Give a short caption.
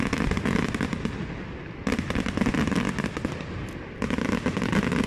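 Aerial firework shells bursting in a pyrotechnic display.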